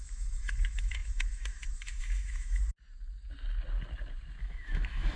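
A quick run of sharp clicks, then, after a brief break, footsteps and rustling as someone pushes through dry scrub and leaf litter, with wind rumbling on the microphone.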